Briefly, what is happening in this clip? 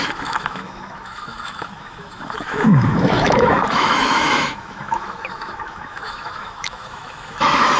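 Scuba diver breathing through a regulator underwater.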